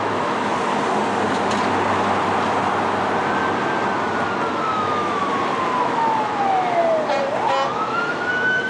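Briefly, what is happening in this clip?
Fire truck siren on a 2000 American LaFrance/LTI ladder truck responding to a call, growing louder as the truck approaches.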